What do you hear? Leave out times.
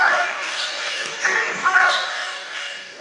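Basketball game sound in an indoor hall: the ball bouncing on the court, with voices calling.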